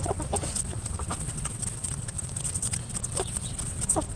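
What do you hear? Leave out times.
Flock of Calico Princess and Sapphire Gem hens clucking in short, scattered calls as they peck at scratch grain.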